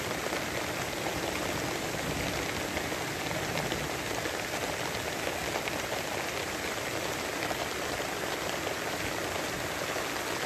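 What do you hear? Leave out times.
Steady rain falling on tarpaulin roofs and leaves.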